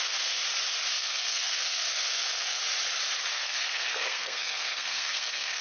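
Bottle gourd leaves, stems and potatoes sizzling in a hot wok with a little water just added, stirred with a wooden spatula. The hiss is steady and eases slightly near the end.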